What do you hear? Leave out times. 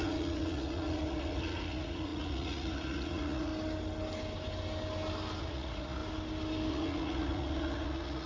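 GE AC44i diesel-electric locomotive running at the head of a grain train as it slowly approaches: a steady engine drone with a held hum over a low rumble.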